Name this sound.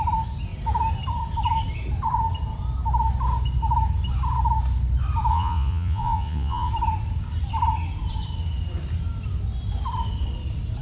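birds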